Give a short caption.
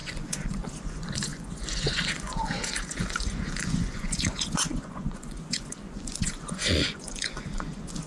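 Close-up eating sounds: a steel spoon scraping and clicking against a steel plate of rice and cabbage curry, with chewing in between. The clicks come irregularly, a few sharper ones standing out from the rest.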